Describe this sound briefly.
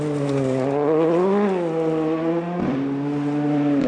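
Ford Fiesta rally car at full throttle on a gravel stage. The engine revs rise and fall sharply through several gear changes and lifts as it takes a corner, with gravel spraying from the tyres.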